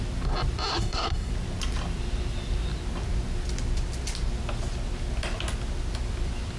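Small clicks and rustling of wires and plastic-insulated spade connectors being handled and pushed together by gloved hands, with a louder scraping rasp about a second in and scattered clicks after. A steady low hum runs underneath.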